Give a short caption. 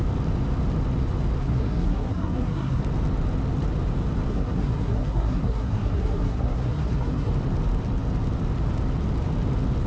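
Steady low drone of a truck driving on the highway, engine and road noise heard from inside the cab.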